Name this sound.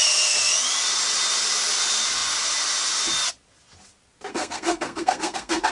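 cordless drill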